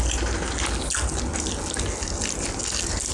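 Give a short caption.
Close-miked chewing and biting of roasted duck, with scattered sharp clicks and crunches and a few dull low thumps, as the meat is pulled apart by gloved hands.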